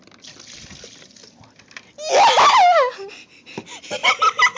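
Children's excited vocalising: after a brief faint hiss, a loud high squeal with sliding pitch about two seconds in, then quick bursts of giggling near the end.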